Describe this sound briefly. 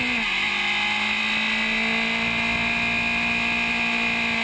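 Open-wheel racing car engine heard onboard at speed.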